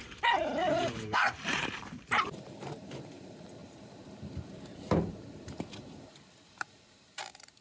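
A husky barking three times in quick succession, with a wavering whine between the barks. After that only faint noise and a single knock about halfway through.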